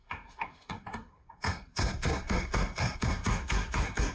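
Hammer striking the flat side of a chisel, knocking a steel tab washer's lock tabs over against the torqued swivel pin nut on a Classic Mini front hub. A few light taps come first, then, about one and a half seconds in, a fast even run of sharp metallic blows, about five a second.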